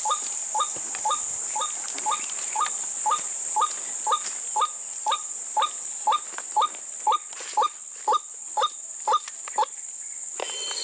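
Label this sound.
waterhen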